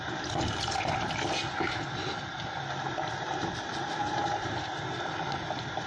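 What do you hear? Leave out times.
Chopped garlic and paste sizzling in hot oil in a stainless steel pot, stirred with a silicone spoon.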